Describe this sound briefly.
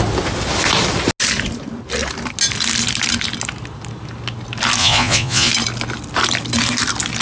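Slime being squeezed and pressed by hand: wet squishing with crackly pops and clicks, in several short stretches broken off suddenly.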